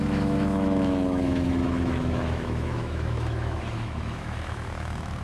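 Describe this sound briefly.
Single-engine propeller aircraft's piston engine droning as it flies past.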